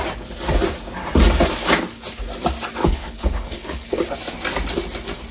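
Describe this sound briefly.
Cardboard box and bubble-wrap packaging being handled: irregular rustling and crinkling.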